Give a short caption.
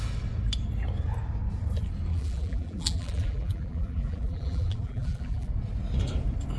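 A few small metallic clicks and taps, two sharper than the rest, as brake pads and their retaining pin are handled in a motorcycle's front brake caliper, over a steady low background hum.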